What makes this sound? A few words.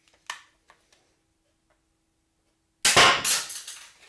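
crossbow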